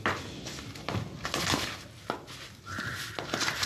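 Coarsely crushed green chillies being mixed with salt and turmeric in a plastic bowl: scattered light clicks and scrapes of the bowl and spoon, with a faint steady hiss that comes in about two and a half seconds in.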